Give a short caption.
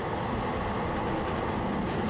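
Interior running noise of a Fiat Ferroviaria 4900-series tram: a steady rumble of wheels on rails.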